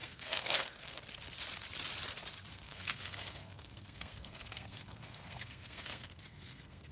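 Close rustling and crinkling of clothing fabric rubbing over the phone's microphone as the phone is shifted about, in irregular bursts that are loudest in the first half and fade toward the end.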